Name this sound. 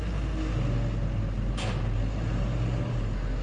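wheel loader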